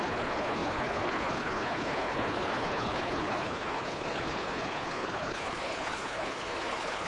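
Waterfall on a mountain creek: a steady, loud rush of falling water, its tone shifting slightly a few times.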